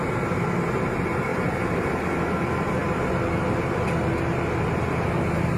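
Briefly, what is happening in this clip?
Zoomlion mini combine harvester's diesel engine and threshing machinery running steadily under load as it cuts rice.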